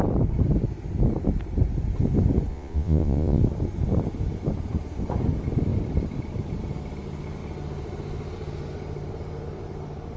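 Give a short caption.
Boardwalk repair-site noise.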